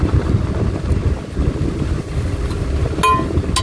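A vehicle driving on a rough track, heard from inside with the window open: a steady low rumble of engine and road, with wind buffeting the microphone. Near the end come two sharp clicks, the first with a brief ring.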